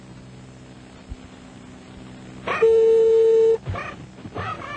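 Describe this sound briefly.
Telephone ringback tone heard over the phone line.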